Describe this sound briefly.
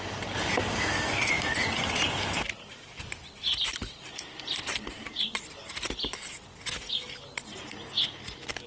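Hand tools scraping and shaving a pre-dried ash axe handle.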